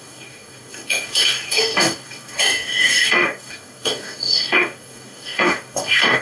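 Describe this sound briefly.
Ceramic plate and cutlery clinking and scraping on a stone tabletop during a meal.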